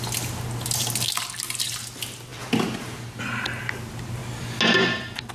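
Marinade poured from a glass bottle into a steel stockpot of sliced raw beef, splashing and dripping onto the meat, with a louder knock or clatter about five seconds in.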